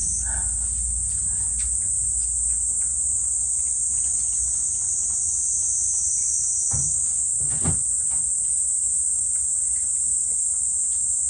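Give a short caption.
Steady high-pitched chorus of insects, with scattered faint clicks from a cat eating dry kibble from its bowl.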